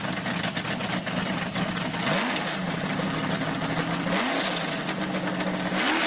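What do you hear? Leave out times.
Fox-body Ford Mustang drag car's engine idling steadily at the starting line.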